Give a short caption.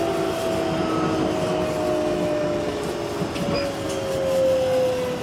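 Toyo GTO-VVVF inverter and traction motors of a Keikyu 1700 series train whining under the running noise, the whine sliding slowly down in pitch as the train slows.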